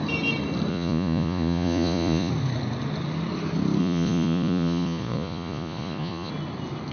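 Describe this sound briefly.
Steady street traffic noise from passing cars.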